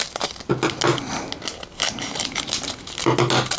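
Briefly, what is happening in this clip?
Small plastic zip bags of resin diamond-painting drills crinkling as they are handled and opened, with light clicks of plastic storage pots and a plastic drill tray.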